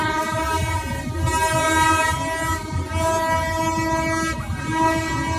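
Plastic toy party trumpets blown in long, steady held notes, a continuous horn-like honk that dips briefly about four and a half seconds in.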